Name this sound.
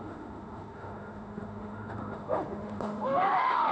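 cricket ball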